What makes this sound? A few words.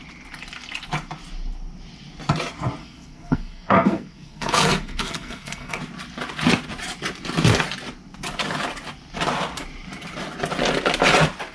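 utensils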